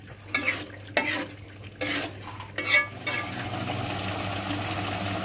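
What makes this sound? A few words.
stirring wok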